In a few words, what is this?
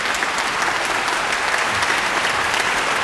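audience applause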